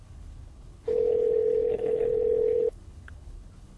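Telephone ringback tone: one steady ring lasting about two seconds, starting about a second in, as an outgoing call waits to be answered.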